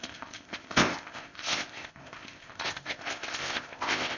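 Clear plastic wrapping crinkling and rustling as it is pulled off a rolled area rug, in irregular handfuls, with one sharp loud crackle about a second in.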